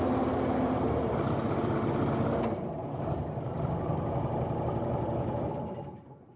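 Old wheel loader's engine running under load while its hydraulics swing the wings of a V-plow through a newly fitted snow-plow valve, with a steady pitched whine; the sound drops away sharply about six seconds in.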